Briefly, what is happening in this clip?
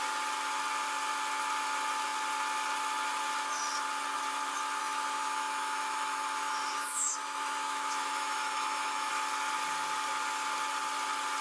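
Small benchtop metal lathe running with a steady motor whine while turning brass stock.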